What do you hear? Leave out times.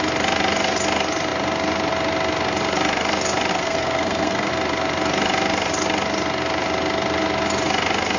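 8mm cine projector running, a steady mechanical whirr and fast clatter with a constant tone held under it.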